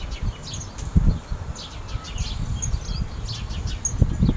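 Small birds chirping now and then in short, high calls, over a low rumble with dull thumps about a second in and again near the end.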